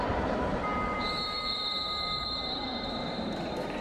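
A sports referee's whistle blown in one long steady blast of nearly three seconds. It starts just after a second lower whistle tone, which stops about halfway through. Crowd chatter runs underneath.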